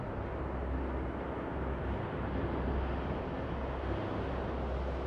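Small surf breaking and washing up the sand at the water's edge, a steady rush of waves, with wind noise on the microphone underneath.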